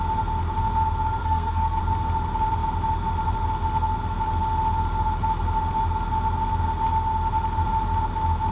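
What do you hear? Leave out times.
Cessna 150J's four-cylinder Continental O-200 engine and propeller running steadily in flight, heard inside the cabin: a low rumble with a steady high whine over it.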